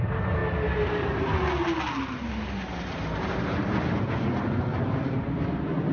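Blue Angels F/A-18 Hornet jets passing overhead: a loud jet roar with an engine whine that falls in pitch as they go by, about a second or two in.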